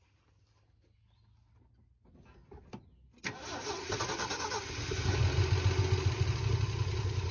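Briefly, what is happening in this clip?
The inline-six of a 1976 Ford F-150 turned over on its starter without firing.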